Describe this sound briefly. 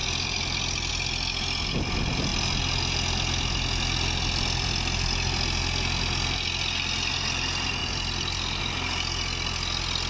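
Eicher 557 4WD tractor's three-cylinder diesel engine running steadily under load as the tractor works a flooded paddy field.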